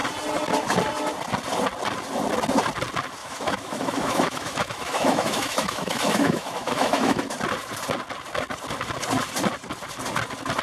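Rushing, clattering noise of an express passenger train running at about 110 km/h, heard from its open coach door: wheels rattling over the rails, mixed with rushing wind.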